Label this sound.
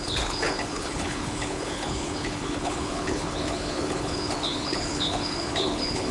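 bird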